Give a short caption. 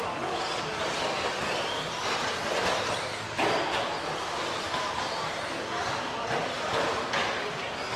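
A pack of 1/10-scale electric stadium trucks racing on an indoor dirt track: brushless motors whining and tyres churning dirt in a continuous mix.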